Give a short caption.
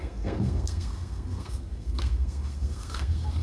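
Sheet of origami paper rustling and crinkling as it is unfolded and creased by hand: scattered short crackles.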